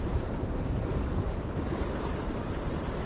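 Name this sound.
ocean waves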